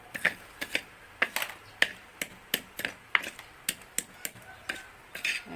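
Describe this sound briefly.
Stone pestle knocking and grinding against an earthenware mortar as fresh chilies, shallots and garlic are crushed by hand.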